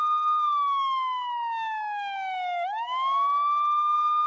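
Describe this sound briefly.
A police-style siren wailing in three slow cycles, each rising quickly, holding.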